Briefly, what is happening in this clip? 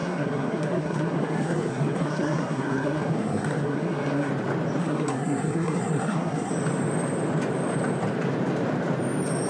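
Escalator running: a steady mechanical rumble with a few sharp clicks and faint, short high squeaks.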